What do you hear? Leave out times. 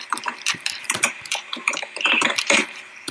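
Typing on a computer keyboard: a quick, irregular run of key clicks as a chat message is written.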